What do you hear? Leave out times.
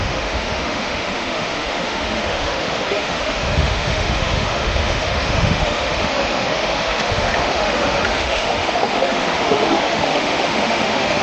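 Steady rushing noise of wind and water.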